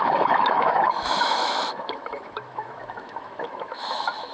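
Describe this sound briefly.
Scuba diver breathing through a regulator underwater.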